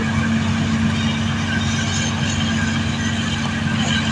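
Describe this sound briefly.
New Holland self-propelled forage harvester chopping maize for silage, its engine and cutterhead making a steady drone along with the tractor pulling the trailer alongside, with scattered faint high squeaks over it.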